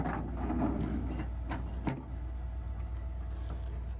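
A diesel pickup idling as a steady low hum. Over it, a flurry of metallic clicks and rattles in the first two seconds, with a few more sharp clicks up to about two seconds in.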